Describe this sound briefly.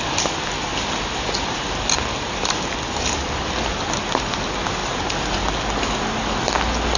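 Light rain falling: a steady soft hiss with scattered, irregular sharp taps of drops landing close to the microphone.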